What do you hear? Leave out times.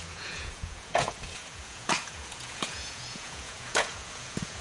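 A bolo knife chopping into husked coconuts to split them for copra.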